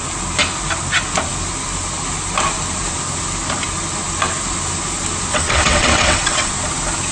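Diced onion frying gently in olive oil over medium heat, a faint steady sizzle under scattered clicks of a utensil against the pan, with a quick run of louder clicks about five and a half seconds in.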